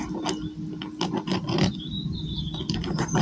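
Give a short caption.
Fillet knife cutting along a black bream's backbone and rib cage: irregular crunching, scraping clicks as the blade slices through the fish's bones and flesh.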